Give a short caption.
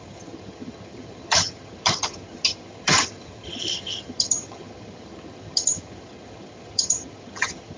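Computer keyboard typing in short bursts of keystrokes, with scattered single clicks between them.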